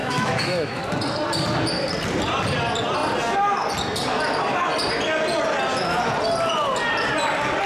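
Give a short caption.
A basketball bouncing on the hardwood floor of a gymnasium during play, under a steady mix of players' and spectators' voices.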